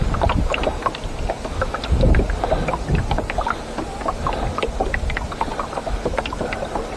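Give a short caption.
Water lapping and splashing around a landing net held over the side of a wooden rowboat, with a trout being revived in it: a steady patter of small splashes and ticks.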